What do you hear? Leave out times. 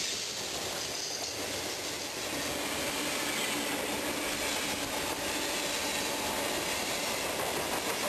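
Freight train cars rolling past close by, their steel wheels running steadily on the rails.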